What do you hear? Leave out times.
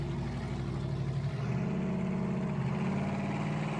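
Modified Jeep YJ race car's engine working hard on a steep rock climb, the throttle rising and falling in repeated bursts of revving.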